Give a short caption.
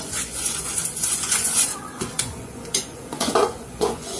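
Kitchen clatter while rotis are being rolled and cooked: scattered clinks and knocks of utensils and pans and a wooden rolling pin on its board.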